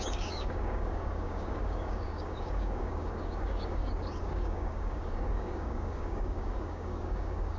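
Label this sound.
bird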